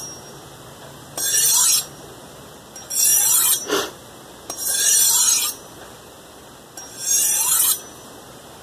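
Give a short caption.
KitchenAid santoku's steel blade swiped along an Idahone ceramic honing rod with light pressure.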